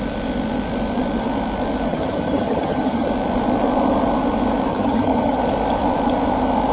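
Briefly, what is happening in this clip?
Week-old blue tit nestlings begging.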